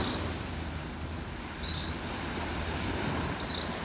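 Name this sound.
ocean waves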